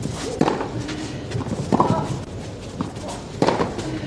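Tennis ball struck back and forth by rackets in a rally: three sharp hits about a second and a half apart.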